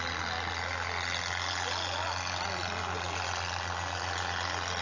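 Tractor diesel engine running at a steady pitch, under the scattered chatter and calls of a crowd of onlookers.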